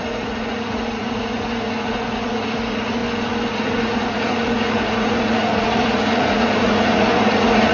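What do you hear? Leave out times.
Mini metal lathe running under a cut.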